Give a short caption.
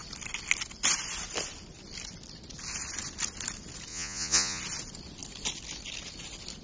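Fan palm fronds being cut at the base with a knife and pulled away: dry crackling, tearing and rustling of the fibrous leaves, with irregular sharp snaps.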